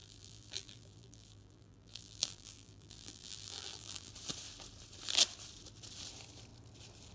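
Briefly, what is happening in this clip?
Parcel packaging being torn open and handled by hand: continual crinkling and tearing, broken by sharp snaps.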